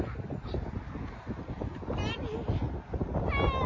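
Wind and handling rumble on the microphone, with a child's high-pitched drawn-out vocal sound: a short wavering cry about halfway through, then a longer held one near the end.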